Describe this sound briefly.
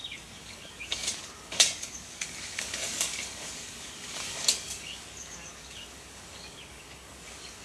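Irregular sharp snaps and cracks from the reedbed, the unexplained noises that made the angler stop. Faint small-bird chirps sound between them.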